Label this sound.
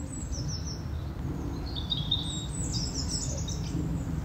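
songbird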